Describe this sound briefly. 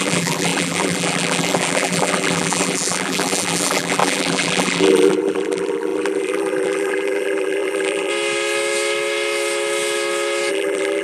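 Narrow-gauge steam train of the Durango & Silverton line under way, its coaches clattering and rattling steadily over the rails.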